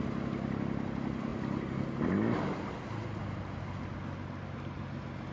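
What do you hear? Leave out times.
Fire engine's diesel engine running as the truck pulls away close by. After a sudden cut it gives way to a quieter, steady engine hum.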